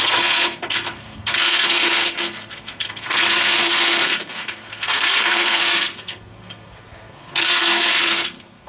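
Hand chain hoist being worked, its hand chain running over the wheel with a clattering ratchet rattle in about five bursts of roughly a second each, one per pull, plus a short one near the end, as it lifts a heavy lathe.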